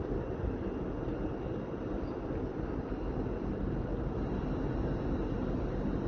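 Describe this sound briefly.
CrossCountry Voyager diesel multiple unit pulling away.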